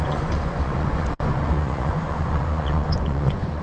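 Steady city traffic noise: a loud, dense low rumble of vehicles, broken by a sudden momentary dropout about one and a half seconds in.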